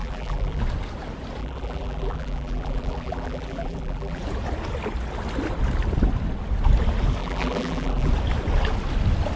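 Wind buffeting the microphone, with small waves lapping and splashing against the shoreline rocks; the gusts grow stronger in the second half.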